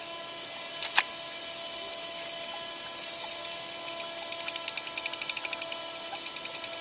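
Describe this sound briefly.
Hand ratchet tightening the intake manifold bolts: a couple of single sharp metallic clicks.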